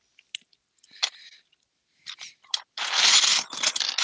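Loose plastic LEGO pieces clicking and rattling as a hand digs through a tub of bricks: a few scattered clicks at first, then a loud burst of clattering in the last second.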